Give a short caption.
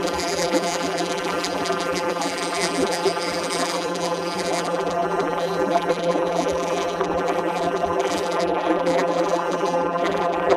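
New York City subway G train running through a tunnel.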